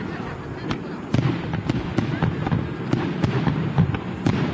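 Aerial firework shells bursting in quick succession: sharp booms and cracks, several a second, over a continuous low rumble of distant reports, with the loudest bang about four seconds in.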